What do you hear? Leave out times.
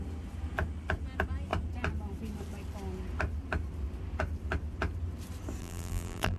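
Cleaver chopping roast duck and pork on a round chopping block.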